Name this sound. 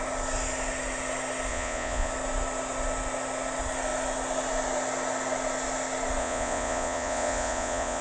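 heat gun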